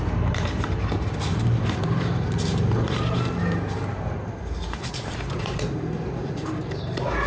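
Sheet of paper rustling and crinkling as hands fold and crease it into a paper boat, with a few sharp crackles, about half a second in and again between five and six seconds in.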